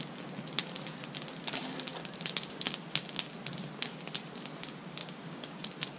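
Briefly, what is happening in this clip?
Small wood campfire crackling, with many scattered sharp pops.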